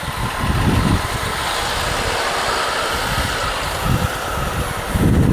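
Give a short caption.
Honda Africa Twin CRF1000L's parallel-twin engine running at low speed in slow city traffic, with a city bus close alongside. Low rumbling swells come and go.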